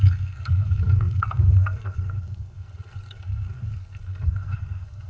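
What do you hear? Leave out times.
Water sloshing and slapping against a small sailing dinghy's hull just after it has been righted from a capsize, with frequent sharp knocks from the boat and rigging over a steady low rumble.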